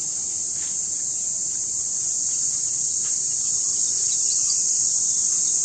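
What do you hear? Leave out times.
Steady, high-pitched chorus of insects.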